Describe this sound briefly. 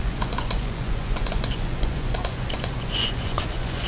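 Clicking at a computer.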